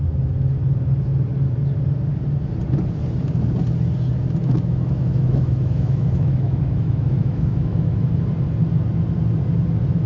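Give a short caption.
Coach engine and road noise heard from inside the bus: a steady low drone.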